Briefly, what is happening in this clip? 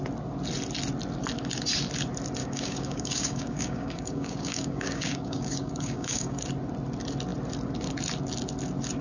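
Damp grated soap shavings crunching and crackling as hands squeeze and pack them tightly together into a soap ball, small irregular crackles throughout over a steady low hum.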